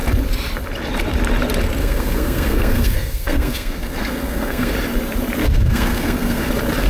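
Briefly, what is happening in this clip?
Trek Rail electric mountain bike rolling fast down a dirt trail.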